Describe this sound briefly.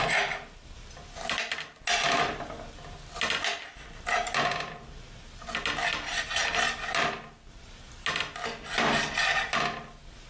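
A dull chef's knife slicing a green bell pepper on a glass cutting board: repeated scraping strokes in irregular bunches.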